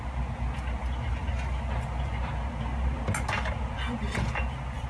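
A steady low rumbling hum, with a few short sharp clicks about three and a half seconds in and one more about a second later.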